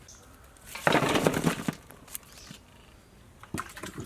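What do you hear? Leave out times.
Water splashing and sloshing in a large stainless steel basin as raw cow ribs are rubbed and rinsed by hand.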